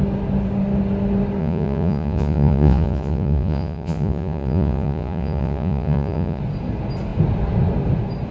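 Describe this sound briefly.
ET2M electric multiple unit running, heard from inside the passenger car.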